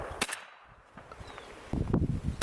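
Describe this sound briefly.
Shotgun shots, about six sharp cracks at uneven intervals, some louder and some fainter.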